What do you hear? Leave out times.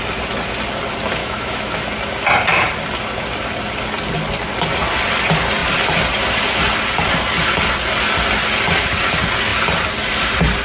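Beef cubes sizzling as they brown in a hot pan, stirred with a wooden spatula that clacks against the pan a number of times.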